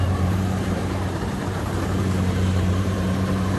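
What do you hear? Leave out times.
Engine of a farm machine running steadily at low speed as it works a field, a constant low hum that dips briefly a couple of times.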